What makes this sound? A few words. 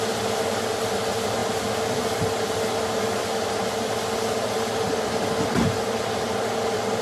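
machine hum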